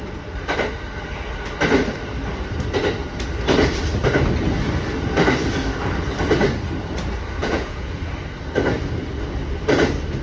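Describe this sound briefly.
Electric passenger train running along the line: a steady rumble.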